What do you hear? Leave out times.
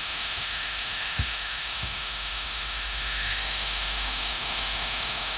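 Electric angle grinder fitted with a Besttools chainsaw-converter bar and chain, cutting through a log.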